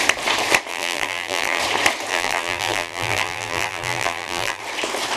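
A small audience applauding, with a few louder single claps standing out above the steady patter of hands; it thins a little near the end.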